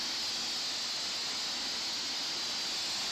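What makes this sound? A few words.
pressure washer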